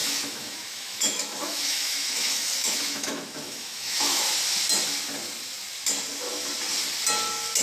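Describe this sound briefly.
Broccoli stir-frying in a steel pan, sizzling steadily, while a metal spatula scrapes and knocks against the pan in irregular strokes.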